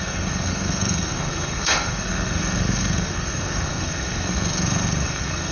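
Wood fire burning in a closed wood stove: a faint low rumble that slowly swells and fades, with a single sharp crackle about two seconds in.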